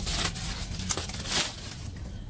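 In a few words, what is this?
bird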